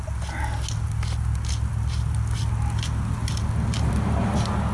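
Small wood fire crackling under a cast iron Dutch oven, with sharp irregular pops every few tenths of a second over a low steady rumble.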